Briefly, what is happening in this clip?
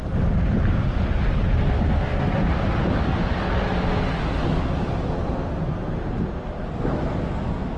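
Wind buffeting the microphone.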